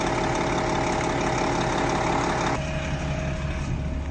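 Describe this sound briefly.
A Volvo FM 450 truck's 13-litre six-cylinder diesel engine idling steadily, with a constant hum.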